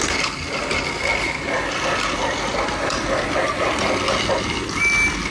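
Small battery-powered gear motor of a motorized toy Percy engine running steadily, with faint clicks from the toy on the track. A short steady high tone sounds near the end.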